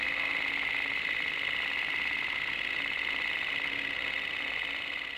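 A small machine running with a fast, even rattle and whir, fading a little toward the end.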